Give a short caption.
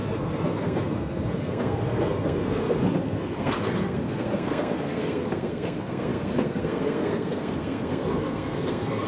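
Freight cars, covered hoppers and bulkhead flatcars, rolling past on the track with a steady rumble and repeated clacking of the wheels over the rail joints.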